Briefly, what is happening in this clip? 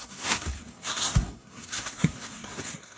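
Bubble wrap and a cardboard box rustling and crinkling as the packing is handled, with a few dull thumps of the box being knocked.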